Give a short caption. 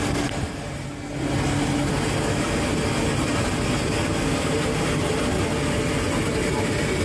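Sodick A535 wire EDM machine running: a steady hiss of dielectric water flushing at the wire guide, with a faint machine hum.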